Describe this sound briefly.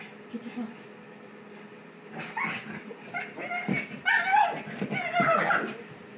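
Pug whining and yipping in excitement over a ball toy.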